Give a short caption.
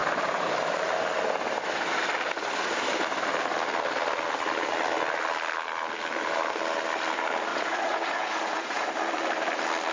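Navy H-60 Seahawk helicopter's rotor and turbine noise, steady and loud, mixed with wind across the deck as it hovers with a slung cargo load during vertical replenishment.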